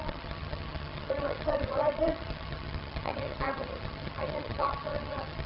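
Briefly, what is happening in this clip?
A boy speaking indistinctly, his words muffled, over a steady rapid low ticking that runs under the whole recording.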